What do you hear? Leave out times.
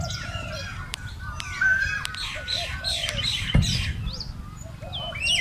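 Several small birds chirping and trilling at once, in quick high notes and rapid runs. A few dull knocks and a steady low rumble sit underneath.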